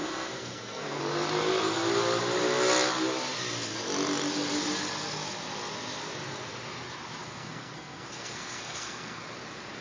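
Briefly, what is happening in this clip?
Street traffic.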